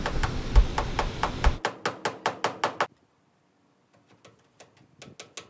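Hammer tapping 3/4-inch poultry staples through welded wire into a wooden coop baseboard: a quick run of light taps, several a second, for about three seconds, then a pause, then a few fainter taps near the end.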